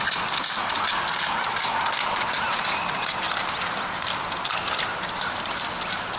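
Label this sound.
horse hooves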